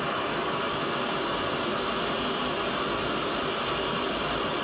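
Pink noise test signal played steadily through a loudspeaker, heard as a constant even hiss. It is the generator signal used to measure the delay from the speaker to the measurement microphone.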